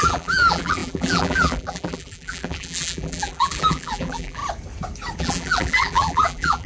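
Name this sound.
puppy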